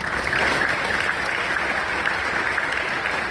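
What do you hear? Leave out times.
Audience clapping.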